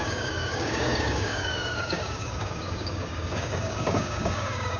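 1973 Ford F100 pickup's engine running low and steady, with a high squeal sliding slowly down in pitch over it and a short knock about four seconds in.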